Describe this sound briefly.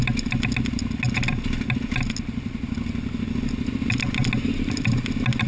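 KTM 950/990 Adventure's V-twin engine running steadily as the bike rolls down a loose rocky track.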